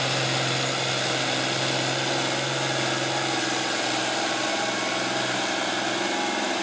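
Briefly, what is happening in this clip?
International Harvester pulling tractor's engine run flat out under full load while dragging a weight-transfer sled, with a high whistle that climbs steadily in pitch.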